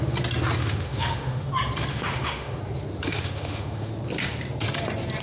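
A long-handled hoe chopping into dry, hard-packed soil: irregular dull strikes about a second apart, over a low steady hum.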